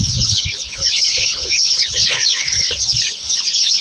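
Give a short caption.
Small birds chirping and twittering continuously in a dense chorus.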